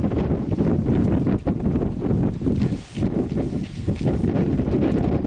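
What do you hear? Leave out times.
Wind buffeting the microphone.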